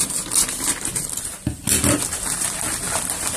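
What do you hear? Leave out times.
Thin plastic courier mailer crinkling and rustling as hands cut it open and pull a bubble-wrapped package out of it.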